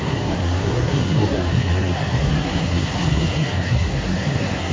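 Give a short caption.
Self-serve car wash pressure washer spraying: a steady low pump drone with the hiss of the high-pressure wand's spray on the car.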